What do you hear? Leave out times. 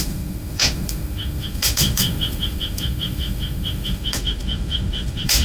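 Wood fire crackling: irregular sharp pops and snaps from burning firewood over a soft, low rumble of flame.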